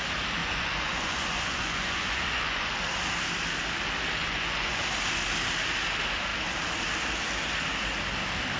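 Steady road traffic noise: the tyres of passing cars hissing on a wet street.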